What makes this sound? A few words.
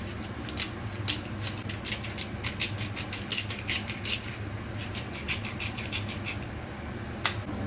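frying pan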